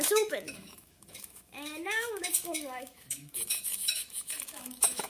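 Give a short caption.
Hard plastic toy blaster parts clicking, tapping and rattling against each other as they are handled and fitted together, many small sharp clicks throughout. A child's voice hums or makes wordless sounds several times between them.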